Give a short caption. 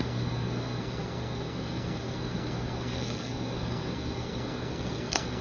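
Steady low hum in the room.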